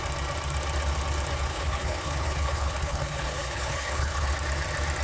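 Car engine idling, with a fast ticking of high-voltage sparks arcing from chafed spark plug wires onto the engine: the arcing makes the engine misfire.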